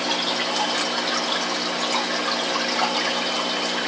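Small aquarium filter pouring its return water into the tank: a steady splashing trickle over a constant low hum.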